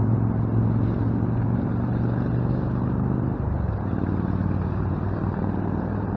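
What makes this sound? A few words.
engine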